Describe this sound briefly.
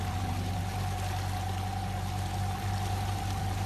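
Mercury 60 EFI Bigfoot four-stroke outboard running as the pontoon boat moves, with water rushing and churning behind the stern.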